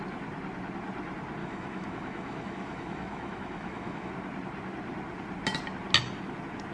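A metal spoon clinks twice against a ceramic plate, the second clink louder, over a steady background hum.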